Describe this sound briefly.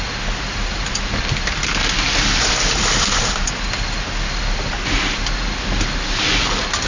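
Crinkling of a plastic bag and paper wrapper, with light clicks and knocks of chopsticks and a metal hot sandwich pan, as raw sausages are picked out and laid into the pan. The rustling comes in irregular bursts.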